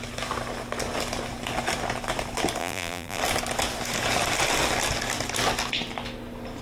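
Crinkling of the plastic inner bag of a boxed cake mix as it is handled, opened and shaken out into a glass bowl, full of small crackles and ticks. It is loudest as the mix is shaken out and stops about six seconds in.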